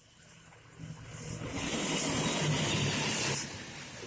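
Diesel-hauled express passenger train passing close at speed, about 120 km/h: a building rumble becomes a loud rush of air and wheels on rail as the locomotive goes by. The sound drops off sharply just before the end as the carriages follow.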